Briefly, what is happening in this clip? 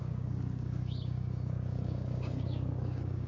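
Outdoor ambience.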